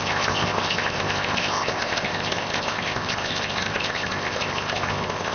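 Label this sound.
stream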